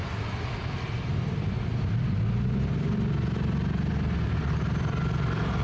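Road traffic passing close: a small pickup truck and then a group of motor scooters, engines running, getting louder about two seconds in.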